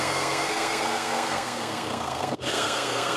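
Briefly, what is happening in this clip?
Corded Black+Decker jigsaw running and cutting through a molded plastic lip around a round opening.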